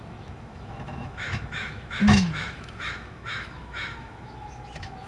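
Crows cawing: a run of about eight short caws over a few seconds, the loudest about two seconds in.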